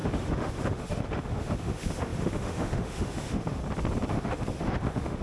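Wind blowing hard across the microphone together with the rush of water along the hull of a small open motorboat running at speed, a loud, steady noise without a clear engine note.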